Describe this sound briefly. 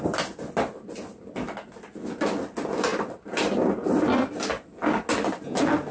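Inflated latex balloons being handled and twisted together into a cluster: irregular rubbing, scraping and knocking of rubber against rubber.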